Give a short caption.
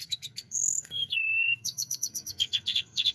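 Hill blue flycatcher singing vigorously: a long, unbroken run of varied phrases, fast trills and slurred whistles.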